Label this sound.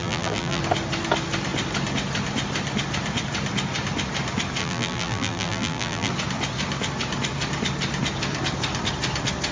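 folder gluer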